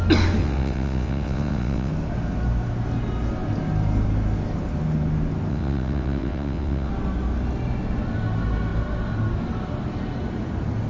Ulica slovenske osamosvojitve, Maribor, Slovenia - corners for one minute
one minute for this corner: Ulica slovenske osamosvojitve
22 August 2012, 22:32